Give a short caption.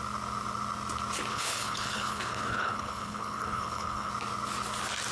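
Plastic shrink wrap around a three-pack of ramen cups crinkling in about six short bursts as the pack is handled and turned over, over a steady faint hum.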